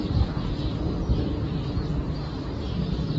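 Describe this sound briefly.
Outdoor background: a steady low rumble with faint bird calls.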